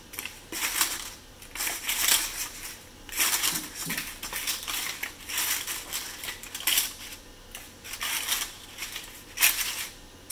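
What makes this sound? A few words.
paper cups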